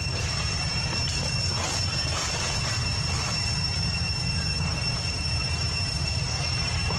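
Steady, high-pitched drone of insects, with a low rumble underneath. Two brief clicks come about one and a half seconds in.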